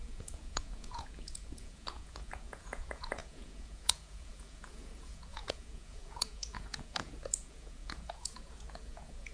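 Long fingernails tapping and squeezing the rubber-bulb dropper cap of a small glass oil bottle, close to the microphone: irregular sharp clicks and crackles, a few a second.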